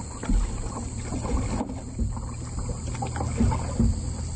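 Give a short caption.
Kayak paddling: irregular small splashes, drips and light knocks of the paddle on water and hull, under a steady high-pitched buzz.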